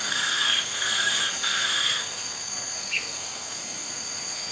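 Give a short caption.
Outdoor ambience of wild birds and insects.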